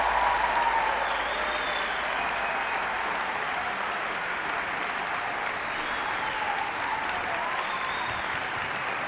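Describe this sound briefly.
Large audience applauding steadily in a concert hall.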